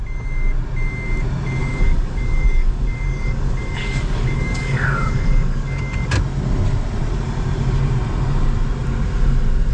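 A Toyota car's reverse-gear warning beeper beeping steadily, about two beeps a second, over the low rumble of the car moving; the beeping stops about six seconds in with a sharp click, the car now out of reverse.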